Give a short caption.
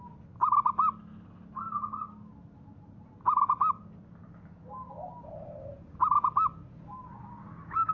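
Zebra dove (perkutut) cooing.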